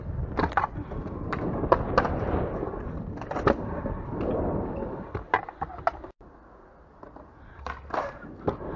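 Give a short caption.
Stunt scooter's small hard wheels rolling over concrete with a steady rumble, broken by about ten sharp clacks.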